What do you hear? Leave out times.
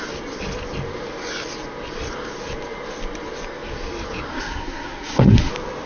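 Soft paintbrush working paint onto the sides of a wooden panel: a run of light, quick scratchy brush strokes.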